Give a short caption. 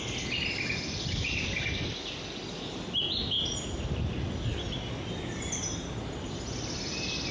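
Outdoor ambience of birds chirping over a steady background hiss. Short high chirps come throughout, with louder clusters of calls a few times.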